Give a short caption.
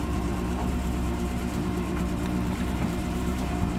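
Anchor being hauled up to a fishing boat's bow over the steady drone of the boat's machinery.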